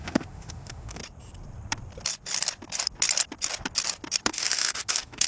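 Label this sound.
hand tools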